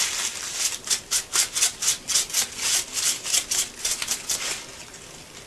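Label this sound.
paper towel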